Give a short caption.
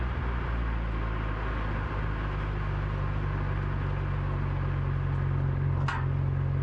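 Subaru WRX STI's turbocharged flat-four engine and road noise heard from inside the cabin while driving.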